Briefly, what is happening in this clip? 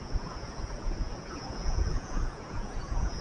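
Steady high-pitched drone of insects in the trees over the hiss of fast water running through the river mouth, with irregular low thumps and rumble on the microphone.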